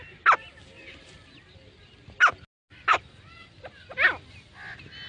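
Grey francolins giving four short, sharp call notes a second or two apart; the last is softer and a little drawn out.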